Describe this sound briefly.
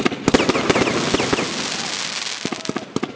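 Fireworks display firing: rapid volleys of sharp bangs and crackling as shots launch and burst.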